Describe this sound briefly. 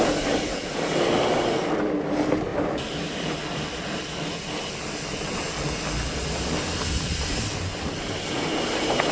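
Mountain bike riding along a dirt singletrack trail: a continuous rumble and rattle of tyres and bike over the ground.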